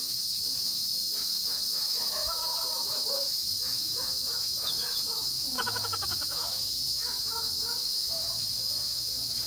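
Steady, high-pitched chorus of insects trilling without a break, with a brief run of rapid clicks about five and a half seconds in.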